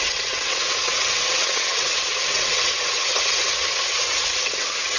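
Chopped tomatoes and onions sizzling in hot oil in a pressure cooker, a steady frying hiss.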